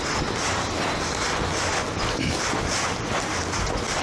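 Footsteps on cobblestones at a steady walking pace, with one louder step about two and a half seconds in.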